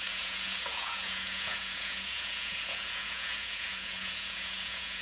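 Soaked dried bellflower-root (doraji) strips sizzling steadily in hot garlic oil in a frying pan as a wooden spatula stirs them, with a few light scrapes of the spatula. The roots are being stir-fried straight from soaking, without boiling.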